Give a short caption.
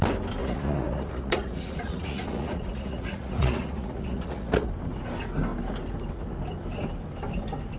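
Komatsu hydraulic excavator's diesel engine running steadily, with scattered short knocks and clanks throughout.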